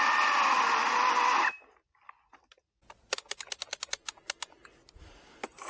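Badger 40V brushless cordless chainsaw running in a log, its electric motor whine steady, then cutting out abruptly about two seconds in: the saw has stalled and tripped its over-current protection. After a moment of near silence comes a run of rapid, sharp clicks.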